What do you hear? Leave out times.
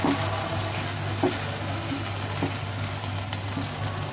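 A thick onion, cashew and poppy-seed paste sizzling quietly in a nonstick frying pan while a silicone spatula stirs it, with a few light scrapes and taps of the spatula against the pan.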